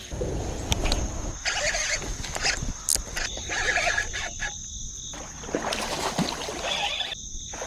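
Close, irregular handling noise from fishing with a baitcasting rod and reel, with uneven rustles and clicks, over a steady high-pitched insect drone.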